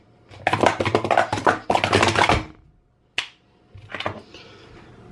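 Plastic sport-stacking cups clattering in a rapid run of clicks for about two seconds, followed by a few single taps.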